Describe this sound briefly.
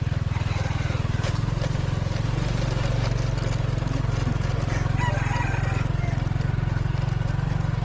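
A small motorcycle engine running steadily while riding over a rough dirt track, with scattered knocks and rattles from the bumps.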